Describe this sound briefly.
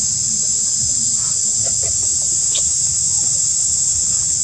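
Steady high-pitched drone of insects, over a low rumble.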